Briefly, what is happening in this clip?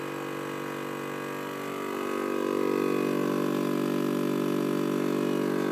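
All In One wine vacuum pump running with a steady electric motor hum, drawing Riesling through a 1-micron whole house filter cartridge.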